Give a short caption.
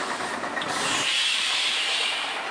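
Scania CN113ALB city bus pulling away from a stop.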